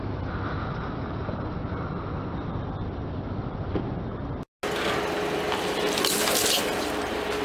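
A car's engine running with a low rumble. After a short cut about five seconds in, a brighter, noisier stretch with a steady hum as a car tyre rolls onto plastic drink pouches, loudest about a second and a half later.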